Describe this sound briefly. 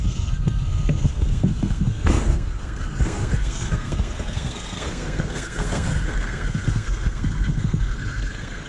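Small brushed electric motor and drivetrain of an Axial UTB18 Capra RC crawler running on a 3S battery, whining as its tyres churn up a snowy slope, with a low rumble and a few sharp knocks throughout.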